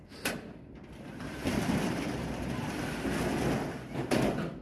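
Corrugated steel roll-up storage unit door being pushed open: a sharp knock as it is released about half a second in, then a loud rattling rumble as it rolls up, ending in a bang near the end as it reaches the top.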